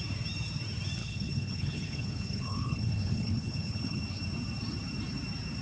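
Insects, likely cicadas, droning: a steady high-pitched whine held on two pitches over a low rumbling background, with a few faint chirps.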